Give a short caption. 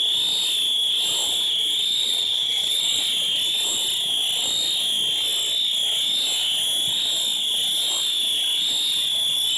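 Fire alarms sounding together.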